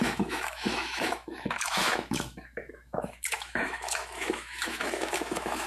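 A person chewing a mixed mouthful of food close to a clip-on microphone: many irregular short chewing sounds, with a brief pause about two and a half seconds in.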